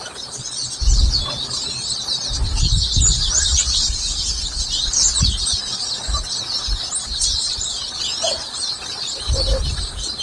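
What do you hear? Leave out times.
A dense chorus of small songbirds chirping and twittering.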